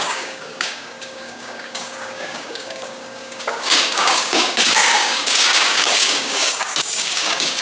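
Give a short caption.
A Rottweiler tearing at and chewing up a plastic frisbee, with irregular bursts of scuffling and chewing noise and dog vocalisations.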